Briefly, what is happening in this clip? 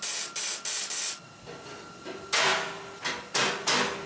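Wire-feed (MIG) welding on steel: a steady crackling hiss laid down in runs, with short pauses between beads.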